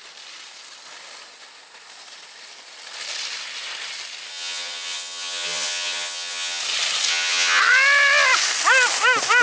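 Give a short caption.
Skis scraping and hissing over packed snow, growing louder as a skier comes close.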